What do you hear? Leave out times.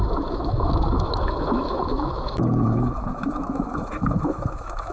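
Muffled water sloshing and gurgling, with low rumbling and no clear tones.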